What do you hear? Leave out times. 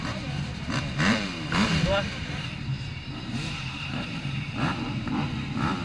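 Several off-road motorcycle engines running and revving as a row of riders pulls away at a race start, their pitch rising and falling over and over.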